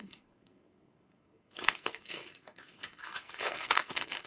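Small clear plastic packets of diamond painting drills crinkling as they are handled, in irregular bursts that start a couple of seconds in.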